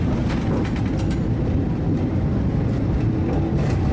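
Old streetcar running along its track, heard inside the driver's cab: a steady low rumble of motors and wheels, with a few sharp clicks and rattles about half a second and a second in, and again near the end.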